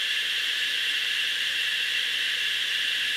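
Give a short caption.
Loud 16-inch DeWalt radial arm saw with an Amana blade running at full speed with a steady high whine.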